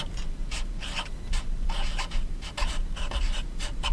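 Felt-tip marker writing on paper: a quick run of short, irregular scratching strokes as a word is lettered out.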